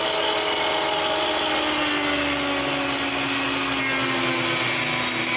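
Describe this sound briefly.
Mafell ZK 115 Ec cutter's electric motor running at full speed as its cutter head mills tenons across four timber beams, with the noise of the wood being cut.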